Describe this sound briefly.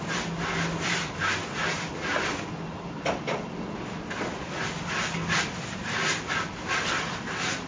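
Paintbrush bristles swept quickly back and forth over a pine rail, brushing on varnish.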